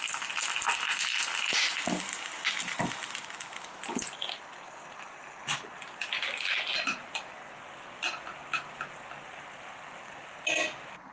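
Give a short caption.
Kitchen handling sounds.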